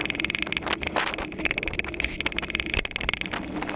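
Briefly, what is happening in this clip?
Bicycle riding on a paved path, heard from a handlebar-mounted camera: a steady rushing noise with wind buffeting the microphone, and frequent small rattles and knocks from the bike over the pavement.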